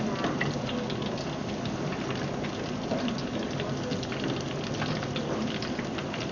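Breaded cauliflower deep-frying in hot oil in a small pan: a steady sizzle with many small crackles.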